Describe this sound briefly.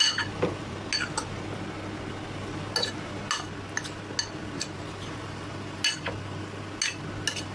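Metal spoon clinking against a ceramic bowl while stirring marinated chicken wings: about a dozen sharp, irregular clinks over a low steady hum.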